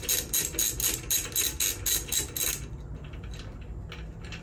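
Ratchet wrench clicking quickly and evenly, about five clicks a second, as a handlebar clamp bolt is backed out. It stops about three seconds in, followed by a few faint clicks.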